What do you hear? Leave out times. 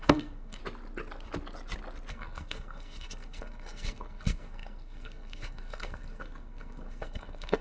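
Doberman eating mushy raw food off a plate: wet licking, smacking and chewing, with a few sharper knocks.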